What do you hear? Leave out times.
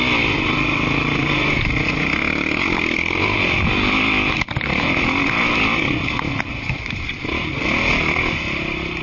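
Dirt bike engine revving up and down over and over as it is ridden along a rough trail, with occasional sharp knocks and rattles from the bike over bumps.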